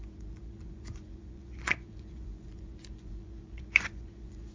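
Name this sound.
slime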